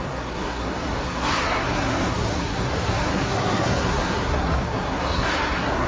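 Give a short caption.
Steady, loud outdoor rumbling noise, with a few brief hissing swells.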